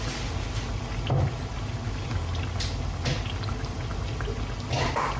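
Chana dal pakoras frying in oil over low heat: a steady soft sizzle with a few scattered pops. A couple of sharper clicks come near the end.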